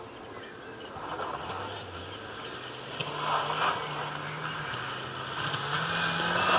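Škoda Felicia's engine running in the distance as the car drives across a grassy field, its revs stepping up and down, growing louder toward the end as it comes closer.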